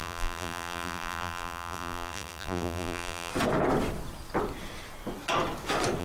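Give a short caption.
Irregular knocks and clunks on corrugated metal roofing sheets as a worker moves along the roof and handles his cordless drill.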